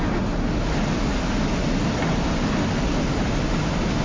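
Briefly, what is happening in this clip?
Steady rush of whitewater pouring over a spillway, loud and unchanging.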